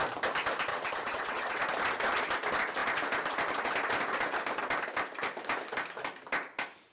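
A small audience applauding, with close, loud claps that thin out and stop about six and a half seconds in.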